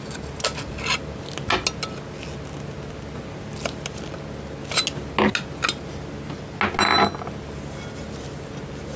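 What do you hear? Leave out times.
Heavy pressed-steel parts of a 1920s Girard toy dump truck being handled on a tabletop: scattered metal clinks, taps and scrapes as pieces are picked up and set down and a screwdriver works at a bent sheet-metal tab.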